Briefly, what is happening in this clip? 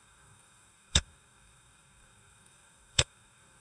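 Computer mouse clicking.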